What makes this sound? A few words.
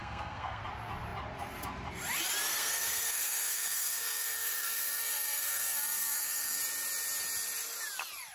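circular saw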